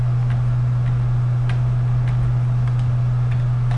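Steady low electrical hum with a handful of light, sharp clicks scattered about a second apart from someone working a computer.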